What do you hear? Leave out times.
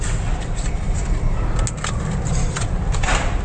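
A rooster crows in the background.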